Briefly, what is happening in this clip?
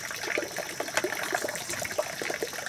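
Steady rush of running water, with a steady high-pitched hum above it and a few sharp clicks.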